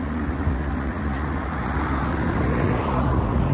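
Road traffic and heavy diesel vehicles running: a steady low engine hum under continuous traffic noise, which swells about one and a half to two and a half seconds in as a vehicle passes.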